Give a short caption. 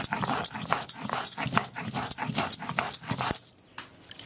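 Stone muller (batta) scraped rapidly back and forth over a sil grinding slab, grinding turmeric fine.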